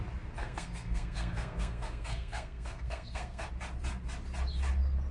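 Hand trigger spray bottle squirting water onto a vinyl decal, about five quick hissing squirts a second for roughly four seconds, wetting the adhesive for a wet application.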